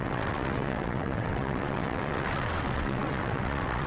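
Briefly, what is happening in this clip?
Wind rushing over a radio-controlled glider's onboard camera microphone in flight.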